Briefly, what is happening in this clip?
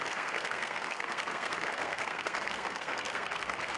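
Audience applauding: dense, steady clapping at an even level.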